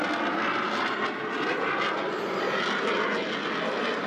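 Loud, steady rush of jet aircraft engine noise.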